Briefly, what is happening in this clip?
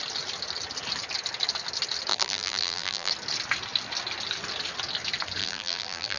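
Banana fritters deep-frying in a wok of hot oil over a wood fire: a steady sizzle with scattered pops and crackles.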